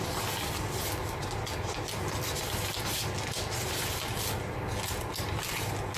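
Paper pages and card tags of a thick handmade journal being turned and handled by hand: soft rustling with many small irregular ticks and taps.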